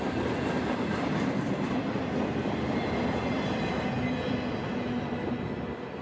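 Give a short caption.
Slow freight train's last cars rolling past.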